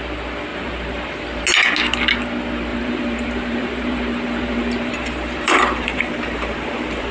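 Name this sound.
spoon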